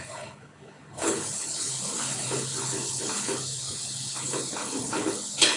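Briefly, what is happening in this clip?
Butter sizzling on a hot tawa as pav is pressed and moved about with a metal spoon, with a few clinks of the spoon against the pan.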